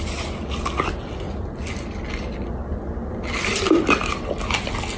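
Chunks of eating starch being bitten and chewed: faint, soft, irregular crunches, with a louder run of crisp crunches about four seconds in.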